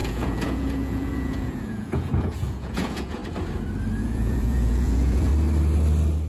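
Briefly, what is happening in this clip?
Automated side-loader garbage truck working curbside carts.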